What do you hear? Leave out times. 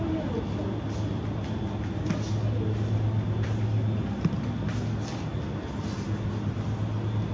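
Supermarket room sound: a steady low hum from refrigerated display cases and air conditioning, with faint voices now and then.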